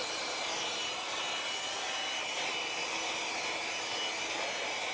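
Handheld electric blower running at full speed: a loud rush of air with a steady high whine, blowing packing-peanut dust out of a CB amplifier's open chassis.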